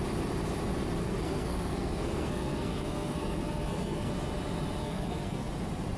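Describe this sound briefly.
SNCB class 27 electric locomotive running as it draws M5 double-deck coaches slowly away, its noise fading.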